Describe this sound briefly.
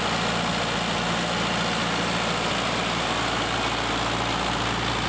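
Diesel engine of a Kaeser M100 portable air compressor running steadily just after starting.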